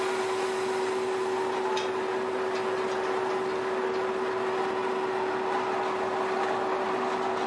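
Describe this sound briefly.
Steady machinery drone of a tuna purse-seine fishing vessel, a constant hum that holds one pitch throughout.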